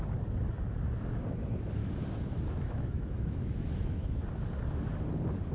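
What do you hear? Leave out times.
Wind buffeting a GoPro action camera's microphone while skiing at speed, with skis hissing and scraping over groomed snow.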